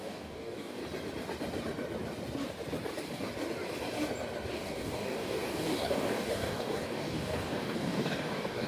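Freight cars of a CN mixed freight train rolling past at speed: a steady rumble with wheels clicking over the rail joints, growing gradually louder as the last cars go by.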